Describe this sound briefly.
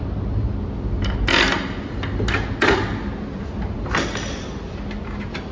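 Hands handling a wall printer's aluminium frame and housing: a few sharp knocks and clacks.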